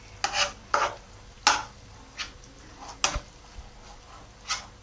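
Steel slotted spatula scraping and pressing semolina dough against a coated frying pan in short, irregular strokes, roughly one every half second to second and a half, as the suji is cooked in milk until it firms like dough.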